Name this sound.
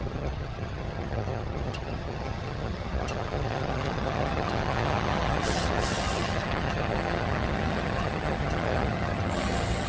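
truck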